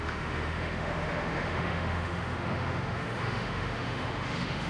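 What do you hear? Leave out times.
Busy street ambience: vehicles passing on the road.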